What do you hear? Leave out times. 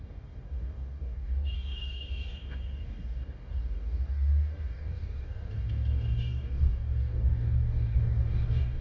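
A car driving through city traffic.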